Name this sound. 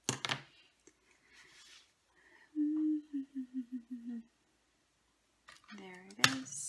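scissors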